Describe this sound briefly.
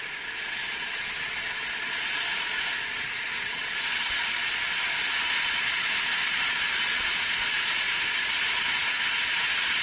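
390cc single-cylinder four-stroke kart engine running, heard from on board, with wind and tyre noise.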